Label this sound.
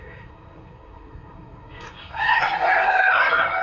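dog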